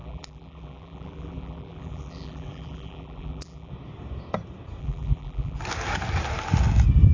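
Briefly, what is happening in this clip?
Pruning scissors snipping small twigs off a Loa fig bonsai.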